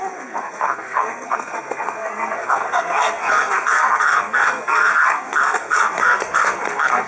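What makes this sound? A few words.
flamingo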